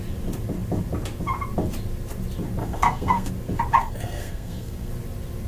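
Marker squeaking and ticking on a whiteboard during writing, with a few short squeaks between about one and three and a half seconds in.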